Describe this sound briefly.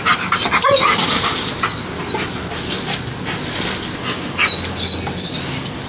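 Small black-and-tan dog panting and whimpering.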